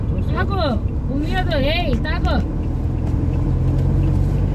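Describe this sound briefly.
Car driving, heard from inside the cabin as a steady low rumble of engine and road.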